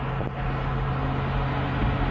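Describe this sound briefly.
Heavy diesel engines of Tata Hitachi hydraulic excavators running at a steady, even drone with a deep hum, as the machines hold a load.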